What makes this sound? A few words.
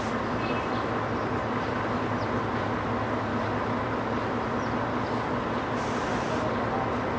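bus engine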